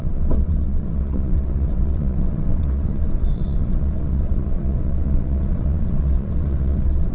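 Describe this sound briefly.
Steady low rumble of a car being driven: engine and tyre noise. There are a few faint ticks, and one short knock late on.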